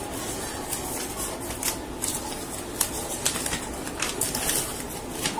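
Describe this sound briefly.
White paper rustling and crackling as it is folded over the edges of a cardboard sheet and pressed flat by hand, with scattered short rustles and light taps.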